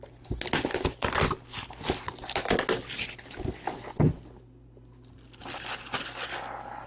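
Wrapping being torn and crinkled off a sealed box of trading cards: a run of sharp crackles, a heavier knock about four seconds in, then softer rustling.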